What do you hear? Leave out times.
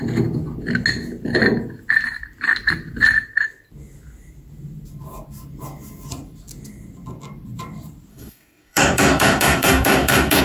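Quick, even hammer taps on a steel pin punch set against a part of an old screw clamp held in a bench vise, metal on metal.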